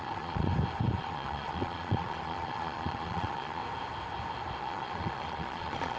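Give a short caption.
Wind buffeting the small action camera's microphone on a road bike riding at speed: irregular low gusts over a steady hum.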